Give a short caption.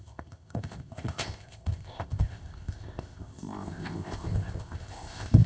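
A Shiba Inu and a black Labrador puppy scuffling over an ice cube on a floor mat: scattered clicks and knocks of paws, teeth and ice.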